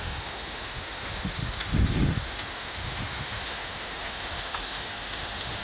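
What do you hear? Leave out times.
Heavy rain pouring steadily in a storm, splashing onto standing water.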